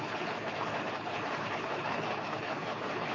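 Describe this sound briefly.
Single-lane two-colour napkin-making machine running at production speed: a steady, dense mechanical rattle from its rollers and drive as the paper web feeds through the flexographic printing section.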